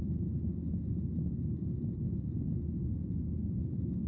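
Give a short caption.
Steady low cabin roar of a Boeing 737-800 in the climb: its CFM56-7B jet engines and the rush of air past the fuselage, heard from a window seat inside the cabin.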